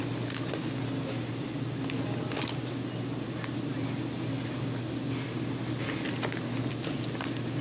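Steady low machine hum with short crinkles and taps scattered through it, as plastic vacuum-packed beef roasts are picked up and handled.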